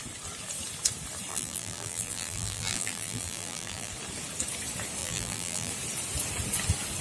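Chicken rolls deep-frying in hot oil: a steady sizzle with many small scattered pops and crackles as the rolls go in.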